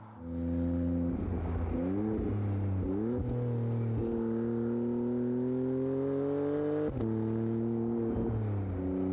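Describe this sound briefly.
Maserati MC20's twin-turbo V6 pulling hard through the gears. The pitch climbs steadily in each gear and drops sharply at each change, several times over.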